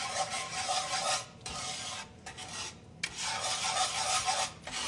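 Wire whisk stirring and scraping creamy sauce in a cast iron skillet. The scraping is steady and breaks off briefly several times.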